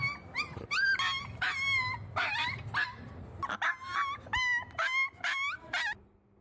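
Puppy giving a rapid string of high-pitched yips and yelps, about two or three a second, each call sliding in pitch; the calls stop abruptly about six seconds in.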